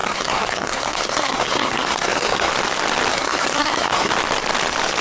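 Hard rain falling on a tent's fabric wall, heard from inside the tent: a dense, steady patter of drop hits.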